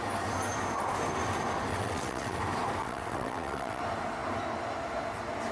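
Electric commuter train running on the line, heard from inside the car: a steady rumble of wheels on rail with faint high whines. It grows a little louder about a second in, then eases.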